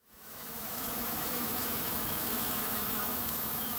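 Bees buzzing together in a steady swarm-like hum, many wavering pitches overlapping, fading in over the first second.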